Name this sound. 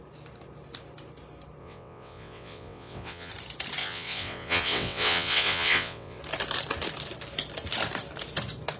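card pack wrapper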